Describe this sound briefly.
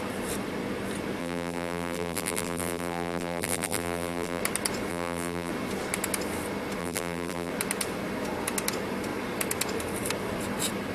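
Pulsed laser welder spot-tacking a stainless steel channel-letter strip to its face plate: irregular sharp ticks from the laser pulses over a steady hum.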